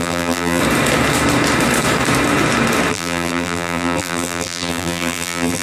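Corn puff extruder running: a faint steady machine hum under a continuous crackling hiss as hot, compressed corn meal puffs out of the heated die as a tube.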